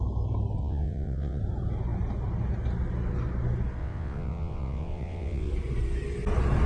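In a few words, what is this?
traffic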